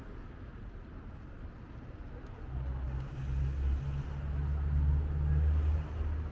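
Street traffic noise with a deep low rumble that swells from about two and a half seconds in and eases near the end, like a vehicle passing.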